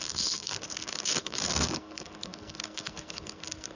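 Foil Pokémon booster pack being torn open: a loud stretch of tearing and crinkling foil for about two seconds, then fainter crinkles and ticks as the wrapper and cards are handled.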